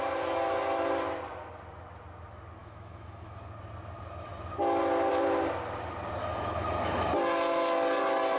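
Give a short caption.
Diesel freight locomotive's multi-chime air horn sounding the grade-crossing signal: long, long, short, long.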